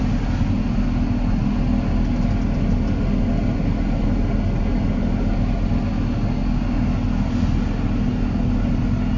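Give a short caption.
Steady rumble and low hum of a Caledonian Sleeper carriage heard from inside a compartment.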